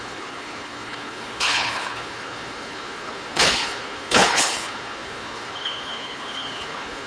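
Commercial convection oven being loaded and shut: a metal clatter about one and a half seconds in as the sheet pan goes onto the rack, then two loud metal bangs a little under a second apart as the steel oven doors close. A steady fan noise runs underneath.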